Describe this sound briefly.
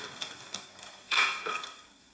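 Scissors and a flat-head screwdriver being handled on a woven fiber rush (twisted paper) seat as the rush tail is cut and tucked under the weave: scattered clicks and rustles.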